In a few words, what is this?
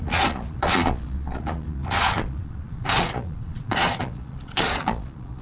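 ratchet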